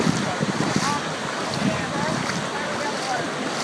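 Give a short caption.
Ocean surf washing in the shallows, with wind buffeting the microphone and water sloshing around legs wading through it.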